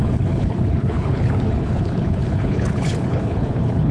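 Wind buffeting the microphone over open water, a steady low rumble with water lapping, and a brief splash about three seconds in.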